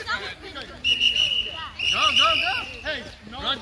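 Voices of spectators and children at a youth soccer game, overlapping chatter and calls, with two held high-pitched cries about one and two seconds in.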